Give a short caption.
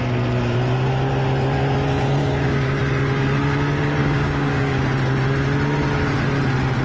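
Snowmobile engine running steadily under way.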